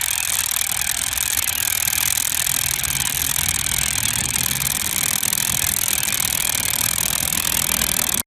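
A steady, dense, high-pitched rattling buzz with a fast fine pulse, cut off suddenly near the end.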